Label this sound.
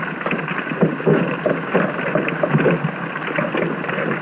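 underwater noise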